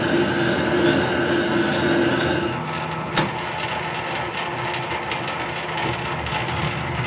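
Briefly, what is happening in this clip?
Harrison lathe running under power on a spring cut of a screw thread, with a steady geared whine.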